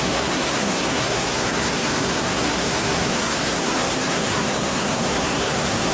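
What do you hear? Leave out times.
A large waterfall heard close up at its base: a loud, steady rush of water falling and churning in its plunge pool.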